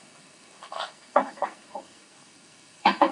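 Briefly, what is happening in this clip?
Small porcelain tea cups knocking and clinking as they are handled and set down on a bamboo tea tray.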